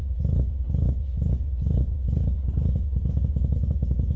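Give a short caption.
Mazda RX-7 FC's 13B rotary engine idling with a steady, choppy pulse through a custom 3-inch stainless exhaust with a Vibrant resonator and muffler.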